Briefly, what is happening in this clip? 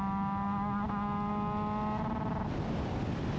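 Formula Mazda race car's rotary engine at full racing speed.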